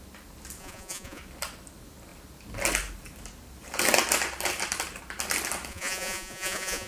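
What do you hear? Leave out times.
Crunchy snack chips being chewed close to the microphone, mixed with the crinkle of the plastic snack bag, in irregular bursts of crackling.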